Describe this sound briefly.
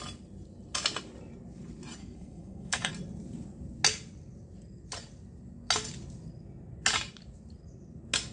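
A long-handled hoe chopping into hard ground.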